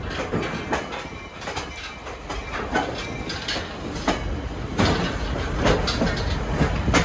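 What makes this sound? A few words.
train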